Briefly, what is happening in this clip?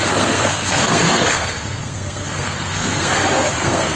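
Small waves washing at the shoreline, with wind on the microphone.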